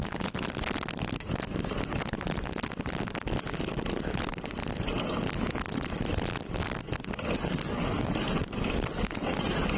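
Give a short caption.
Wind buffeting the microphone of a camera on a moving bicycle: a steady rushing noise broken by constant irregular gusts.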